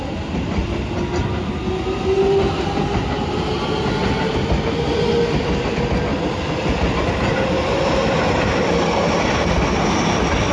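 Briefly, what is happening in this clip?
Seibu 30000 series electric commuter train pulling away from a station. Its motor whine rises in several pitches at once as it gathers speed, and it gets louder throughout.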